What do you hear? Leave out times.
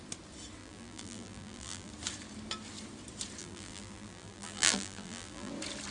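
Small rustles and clicks of hands working the soil and dry leaves at the base of a newly planted thuja.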